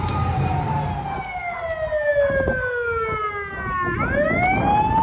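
Emergency vehicle siren wailing: one slow falling tone over about four seconds, then rising again near the end.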